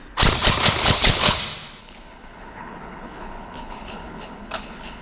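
Airsoft gun firing a rapid burst lasting about a second, shot after shot in quick succession, followed by faint scattered sharp ticks.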